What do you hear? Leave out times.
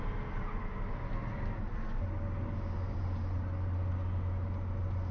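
John Deere 7R tractor's diesel engine running under way, heard from inside the cab.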